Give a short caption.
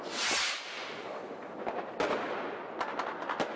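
Aerial fireworks bursting.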